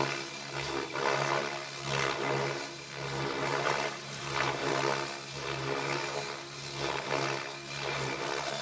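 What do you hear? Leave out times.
Radio-controlled helicopter flying 3D aerobatics.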